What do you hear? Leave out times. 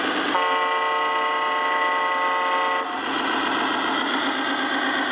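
Radio-controlled heavy truck's sound module playing a diesel engine sound whose pitch rises and falls with the throttle.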